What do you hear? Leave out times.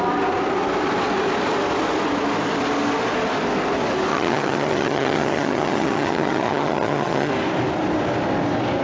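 Pack of dirt-track race trucks under green, several engines running hard together in a loud, steady drone whose pitch wavers slightly as they circle the oval.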